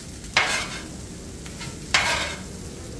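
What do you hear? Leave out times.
Metal spatula and fork scraping across a hot flat-top griddle in about six short strokes, tossing egg through fried rice, over a steady sizzle.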